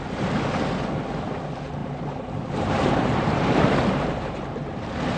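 Wind buffeting the microphone and sea wash around a boat at sea, over a low steady engine hum. The wind and water noise swells louder about two and a half seconds in, then eases.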